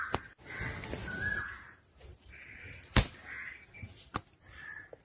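Crows cawing repeatedly, a string of short harsh calls. Several sharp clicks from close handling sound among them, the loudest a little after two and a half seconds in.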